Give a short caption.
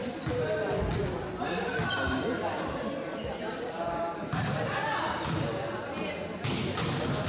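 Indoor volleyball in a large sports hall: irregular sharp thuds of a volleyball being bounced and struck, under the players' and onlookers' voices calling and talking.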